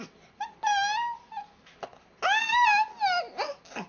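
A baby making long, high-pitched vocal calls, twice, then a few shorter ones near the end.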